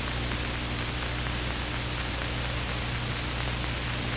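Steady hiss with a low, even hum: the background noise of an old film soundtrack, with no other sound.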